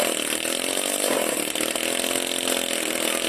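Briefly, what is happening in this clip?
A small engine running at high revs, its pitch rising and falling several times as it is revved up and down.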